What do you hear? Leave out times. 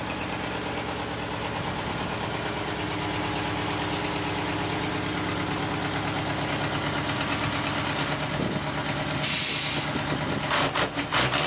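Naturally aspirated Detroit Diesel 8V71 two-stroke V8 of a 1974 Pierce fire truck running as the truck backs up and draws closer, growing steadily louder.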